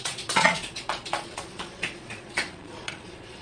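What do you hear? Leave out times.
Toy spinning top clattering and skittering on a tiled floor after being dropped: a rapid, irregular run of sharp clicks and knocks.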